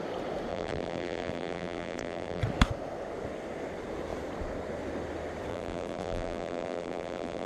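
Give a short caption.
Shallow creek riffle running over stones: a steady, unbroken rush of moving water.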